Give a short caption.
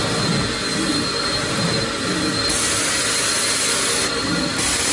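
Carpet extraction machine's vacuum motors running with a steady whine while the floor wand is pushed and pulled across wet carpet, sucking up water. A high hiss cuts in and out several times.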